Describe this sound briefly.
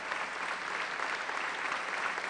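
Large audience applauding steadily and at length.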